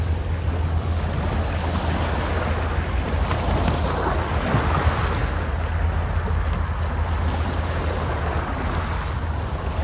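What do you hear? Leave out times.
Sea waves washing onto the shore.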